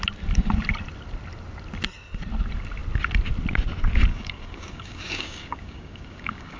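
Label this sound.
water splashing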